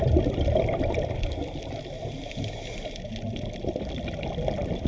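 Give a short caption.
Scuba diver's exhaled bubbles rushing and gurgling out of the regulator underwater, in long surges with quieter gaps between breaths.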